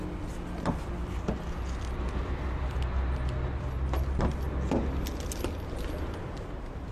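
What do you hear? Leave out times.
A handful of sharp clicks and knocks from the Nissan Patrol's doors being opened and handled.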